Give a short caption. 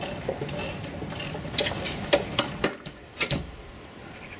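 Hand screwdriver working screws in the wooden roof framing of a small garden gazebo.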